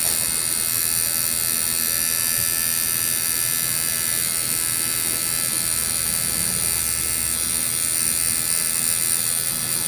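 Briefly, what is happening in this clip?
Tattoo machine buzzing steadily as its needle lines a tattoo into skin, with a steady high-pitched whine.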